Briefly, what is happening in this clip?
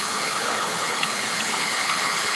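Tri-ang or Lima OO-gauge model trains running on the track: the small electric motors whine steadily over a hiss of wheels on rail, the whine wandering up and down in pitch.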